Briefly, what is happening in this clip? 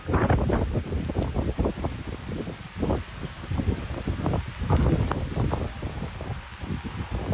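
Strong typhoon wind buffeting the microphone.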